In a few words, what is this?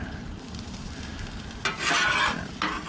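spatula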